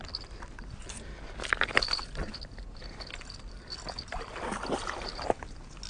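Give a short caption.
Handling noise from hands working a fishing line and spinning reel right at the microphone: irregular clicks, taps and rubbing. A faint high thin tone comes and goes behind it.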